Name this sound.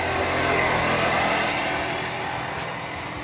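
road traffic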